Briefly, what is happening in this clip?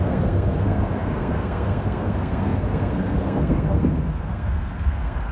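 Field-recording soundscape of a river-valley mill town.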